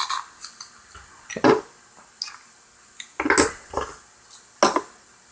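Handling noise from a small plastic pump-spray bottle of superglue accelerator being used and set down on a wooden desk. There is a sharp tap about one and a half seconds in, a cluster of knocks around four seconds, and another sharp tap about four and a half seconds in.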